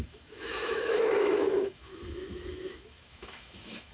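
A man sniffing deeply at the mouth of an open beer can: one long inhale through the nose lasting over a second, then a shorter, fainter sniff.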